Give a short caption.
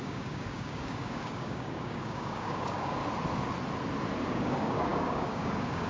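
Steady outdoor background noise: an even, low rush with no distinct calls or knocks.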